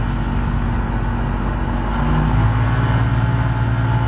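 Aircraft engine running before take-off, its steady drone stepping up in pitch and getting louder about two and a half seconds in as it is throttled up.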